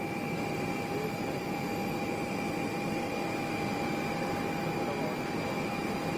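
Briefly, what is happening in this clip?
Boeing 787-8 Dreamliner on final approach.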